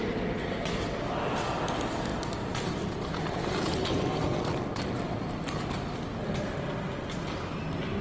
New York University Abu Dhabi, P.o. Box, Sa - Sound of NYUAD Arts Center
This is the sound of the Arts Center on a quiet Sunday afternoon